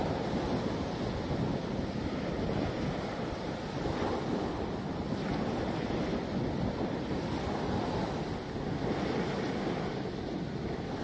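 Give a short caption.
Small waves breaking and washing up a shingle beach, with wind buffeting the microphone.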